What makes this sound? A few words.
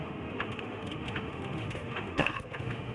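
bicycle tyres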